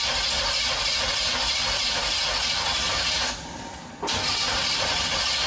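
V8 engine in a long-parked old Toyota pickup being started after its electric fuel pump is switched on. The sound drops away for under a second partway through, then comes back abruptly.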